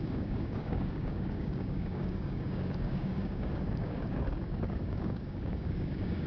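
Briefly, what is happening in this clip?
Snowmobile engine and track running steadily at trail speed, with wind buffeting the microphone.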